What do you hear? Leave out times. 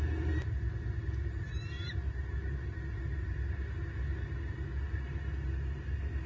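Steady low rumble picked up by the outdoor nest-cam microphone.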